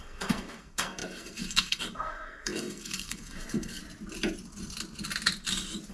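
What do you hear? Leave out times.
Metal tools and parts being handled and set down at a lathe: irregular clinks, taps and clatter.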